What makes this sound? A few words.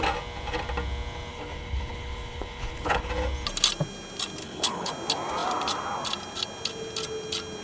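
saw set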